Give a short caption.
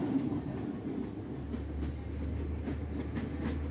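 Udarata Menike passenger train running along the track, heard from inside the carriage by an open window: a steady rumble with the clickety-clack of wheels over rail joints.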